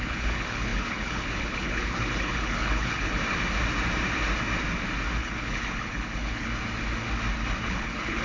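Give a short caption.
Motorcycle engine running under way.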